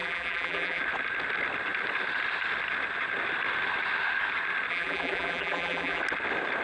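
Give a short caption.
Riding noise from a moving bicycle as picked up by an action camera: a steady rush of wind and road noise, with a few sharp clicks and rattles from bumps in the road.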